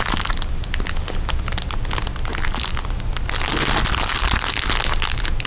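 Plastic packaging crinkling and crackling as bagged items are handled. It gets louder about four seconds in and again near the end.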